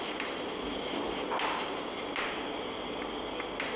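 Chalk writing on a blackboard: faint scratching of the chalk, with several sharp taps as its tip strikes the board.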